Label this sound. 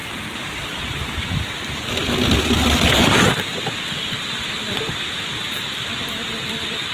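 rustling grass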